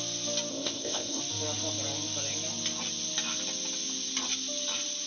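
Chopped onions sizzling in hot oil in a steel pan, with scattered short clicks of a spatula stirring against the metal.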